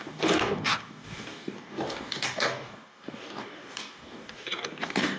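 Hotel room door being opened and handled: a string of sharp clicks and knocks from the latch and handle, the loudest just under half a second in and again near the end.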